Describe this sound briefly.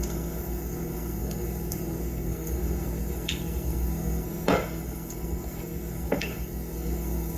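Frying oil in a small saucepan bubbling and sizzling around chopsticks dipped in to test its heat, the bubbles showing that the oil is nearly hot enough to fry. A steady low hum runs underneath.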